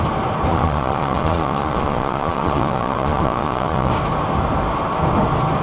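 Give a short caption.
Tram running at steady speed, heard from inside the passenger car: continuous rumble of the wheels on the rails with irregular clicks and knocks from the track, and a faint steady whine over it.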